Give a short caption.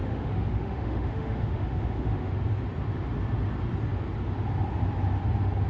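Metro Gold Line light rail train running, heard from inside the passenger car.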